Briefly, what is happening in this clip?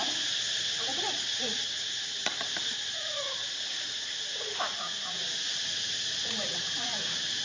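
A steady, high-pitched insect drone, with short calls that slide in pitch now and then.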